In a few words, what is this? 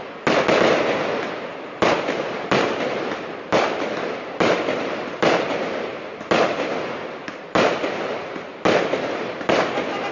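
fireworks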